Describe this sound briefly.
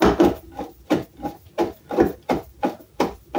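Small clicks and squeaky scrapes of hand work on a wall light switch being fitted back into its electrical box.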